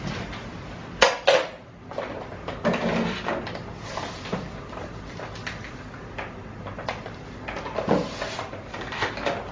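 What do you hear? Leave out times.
A metal spoon against a glass cup.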